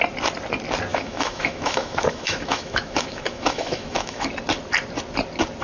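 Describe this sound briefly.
Crisp crunching and chewing of battered deep-fried shrimp, a steady run of small crackles with a few louder bites.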